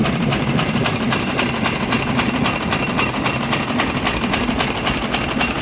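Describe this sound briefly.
Rear engine unit of a live-steam Tasmanian M class Garratt running in steam, giving rapid, even exhaust beats with the clatter of its cylinders and valve gear.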